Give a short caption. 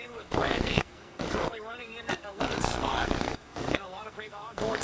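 A field of dirt late model race cars' V8 engines running hard as the race starts, heard as loud, choppy bursts of engine noise that cut in and out irregularly.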